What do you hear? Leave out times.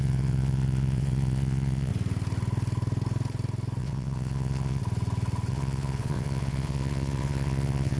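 The single-cylinder 16 hp Tecumseh OH160 engine of a 1970 Sears Suburban lawn tractor running.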